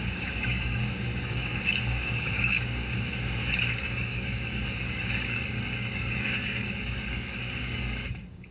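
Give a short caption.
Whirlpool WTW4900BW washing machine's drain pump running, pumping out the rinse water with a steady motor hum.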